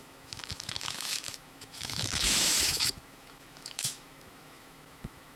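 A small clear plastic packet crinkling and rustling as it is handled. The crinkling is light in the first second and a half, then a louder rustle lasts about a second, and a single sharp click follows about four seconds in.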